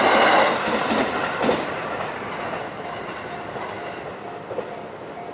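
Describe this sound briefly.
JR 211 series electric train passing over the level crossing, its wheels clattering on the rails.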